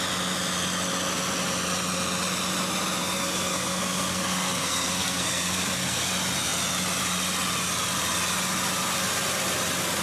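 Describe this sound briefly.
Kubota tractor's diesel engine running steadily under load as it pulls a rotary tiller through a flooded rice paddy. There is a constant engine hum, with higher whines that rise and fall now and then.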